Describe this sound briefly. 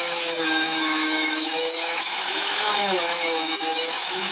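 Small handheld electric circular saw cutting through a wooden board, its motor pitch dipping and recovering as the blade bites.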